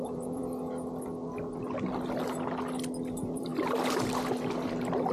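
Kayak paddle strokes: the blade dipping and pulling through the water with splashing and dripping, loudest about three and a half seconds in. A steady low hum runs underneath.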